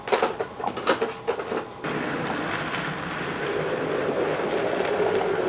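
A few light clicks and taps as an N gauge coach is set onto the track, then, from about one and a half seconds in, the steady running sound of an N gauge model train, its small locomotive and coaches rolling on the track, growing slightly louder.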